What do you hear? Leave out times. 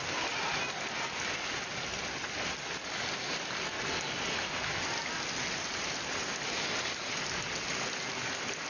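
Heavy rain falling steadily on a flooded courtyard: a constant even hiss.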